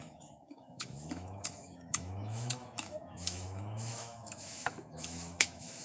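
A person eating unripe green mango with chili and salt: sharp clicks of crunching and lip-smacking, hissing breaths, and short wordless hums that rise in pitch at the sourness.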